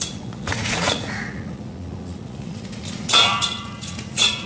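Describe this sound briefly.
Dry gritty sand blocks crumbled by hand into a glass bowl.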